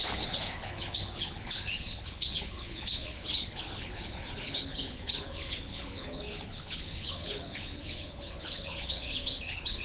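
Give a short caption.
Red junglefowl clucking.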